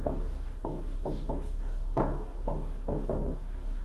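Marker pen writing on poster board: a run of short, irregular strokes, a few each second, as words are written out by hand.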